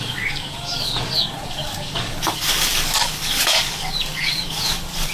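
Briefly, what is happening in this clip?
Chickens calling: many short, falling high peeps from chicks, with clucking, over rustling and scraping.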